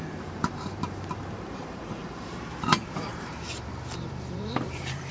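Metal clinks and knocks of a lug wrench on the lug nuts of a temporary spare wheel being fitted, the loudest about three seconds in, over a steady low hum.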